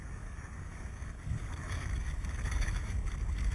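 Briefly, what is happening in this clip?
Wind from paraglider flight buffeting the pilot's camera microphone.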